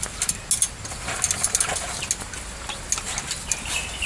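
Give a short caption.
Scattered light clicks and taps of a knife and spoon against a steel bowl and metal plate as onion is cut and beaten eggs are mixed.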